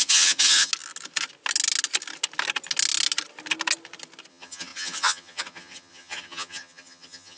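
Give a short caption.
Scattered knocks and handling clatter.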